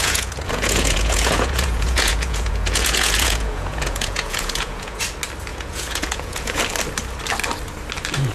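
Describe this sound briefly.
Clear plastic bags crinkling and rustling as they are handled and rummaged through, with sharp irregular clicks of laptop RAM sticks knocking together inside.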